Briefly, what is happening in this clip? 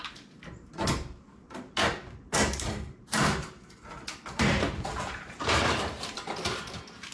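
Green plastic packing strapping being worked loose and pulled off a steel-framed cardboard shipping crate: irregular knocks and clicks against the crate.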